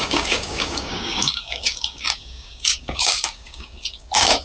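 Close-miked eating of a deep-fried samosa: chewing with crisp crunches of the fried pastry, and a loud crunchy bite into the samosa near the end.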